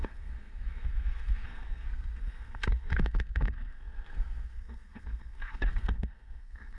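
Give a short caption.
Mountain bike descending a dirt singletrack: a steady low wind rumble on the bike-mounted camera's microphone, with tyre noise and frequent sharp knocks and rattles as the bike goes over roots and rocks.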